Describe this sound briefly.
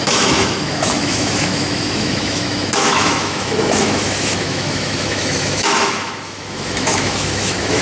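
Automatic flat-surface labeling machine running: a steady hum from the conveyor and drive.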